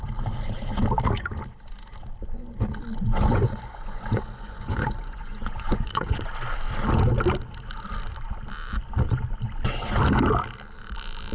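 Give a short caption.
Water gurgling and bubbling irregularly around the camera over a steady low rumble, with many short uneven splashy pulses.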